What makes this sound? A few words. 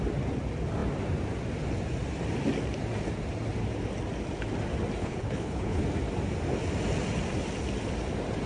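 wind and surf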